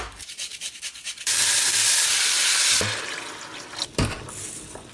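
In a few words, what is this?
cooking sounds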